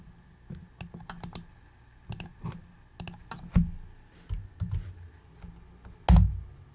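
Computer keyboard keystrokes and mouse clicks, scattered and irregular, with one much louder click about six seconds in.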